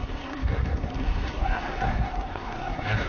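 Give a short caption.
Mountain bike ridden fast down a dirt singletrack: an uneven rumble from the tyres and frame over the bumpy trail, with a few sharp rattles and knocks.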